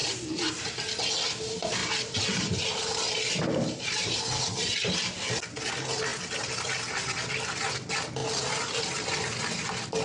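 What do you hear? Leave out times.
A spoon stirring and scraping wheat flour as it roasts in ghee in a metal pan, with repeated scrapes and knocks against the pan.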